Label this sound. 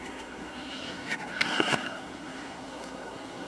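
lighter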